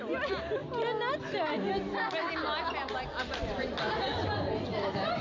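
Chatter of several people talking at once in a large hall, voices overlapping with no one voice standing out.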